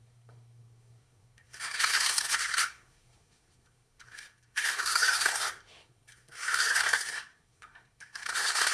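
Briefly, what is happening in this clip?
Steel hand trowel scraping over wet concrete in a boat's fish-hold sump, about eight separate smoothing strokes with short pauses between them.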